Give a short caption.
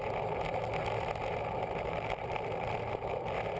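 Wind rushing over the microphone of a camera on a road bicycle riding at about 20 to 25 mph.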